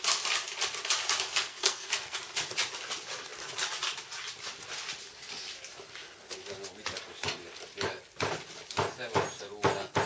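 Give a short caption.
Stiff brown kraft paper being rolled and pressed by hand into a tube on a tabletop: irregular rustling and crackling with frequent small taps and knocks.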